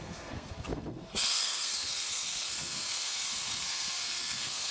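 Aerosol can of MotoMaster Quick Start starting fluid sprayed in one steady hiss of about four seconds, starting about one and a half seconds in and cutting off abruptly. It is being sprayed into the throttle body to prime an engine that would not start on cranking.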